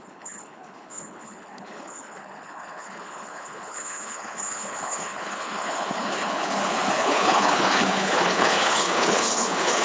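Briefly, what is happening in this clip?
Electric multiple-unit passenger train running through the station without stopping. A high ringing from the rails comes first as the train approaches.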